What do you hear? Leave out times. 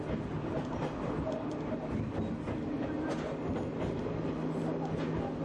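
Diesel railcar running along the line: a steady engine drone over the rumble and clatter of wheels on rail, the engine note shifting a few times.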